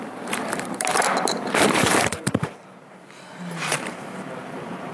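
Loud rustling and crackling handling noise with sharp crackles, from about one to nearly three seconds in, then a short knock near four seconds.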